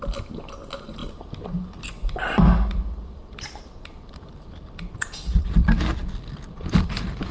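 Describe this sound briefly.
Close-up eating sounds: chewing and biting into a fast-food burger, with crinkling paper wrappers and small clicks.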